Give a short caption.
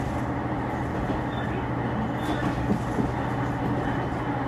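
Tarumi Railway Haimo 330-700 diesel railcar heard from inside the car: the engine drones steadily under power with the running noise of the wheels.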